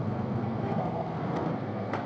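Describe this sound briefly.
A motorcycle engine running steadily at idle, with a few light clicks over it.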